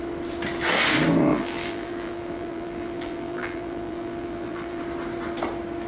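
Hand-tool handling while measuring and marking out a wooden worktop: a brief rushing, rasping noise about half a second in, then a few faint ticks, over a steady hum.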